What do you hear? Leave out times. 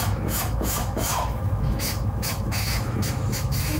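Caliart marker tip scratching over paper in many quick back-and-forth strokes as an area is coloured in.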